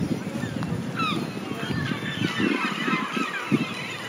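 A flock of birds calling: many short, sliding calls overlapping one another, busiest in the second half.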